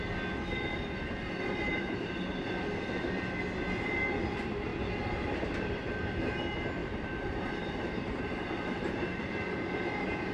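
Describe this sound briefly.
Intermodal freight train cars rolling past steadily, wheels clattering over the rails, with a faint high ringing held over the rumble.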